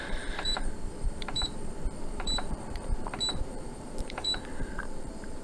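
Ausranvik 12V/110V fridge's control panel giving six short, high beeps, roughly one a second, each with a faint button click. Each beep confirms a press of the set button, which steps the display through its hidden settings codes.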